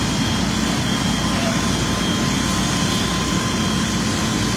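Fire apparatus diesel engines running steadily, a constant low rumble with a faint steady whine above it.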